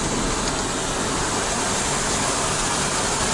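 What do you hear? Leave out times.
Mitsubishi Fuso heavy truck's diesel engine running with road noise, heard from inside the cab while driving; a steady rumble whose pitch shifts a little.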